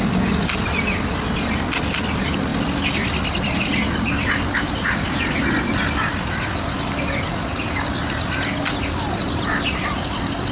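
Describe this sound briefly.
Birds calling in short, scattered notes over a steady background hiss, with a few faint clicks spread through.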